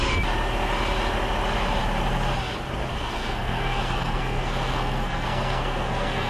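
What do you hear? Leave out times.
Mercedes-Benz heavy-haulage tractor unit's diesel engine running under load as it pulls a heavy low-loader at walking pace, its note rising and falling. A high warning beeper sounds in an even, repeating run of beeps throughout.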